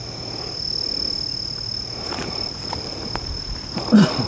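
Crickets trilling in one steady high unbroken tone in summer woodland, with soft rustling of leaves and brush and a single sharp thump about three and a half seconds in.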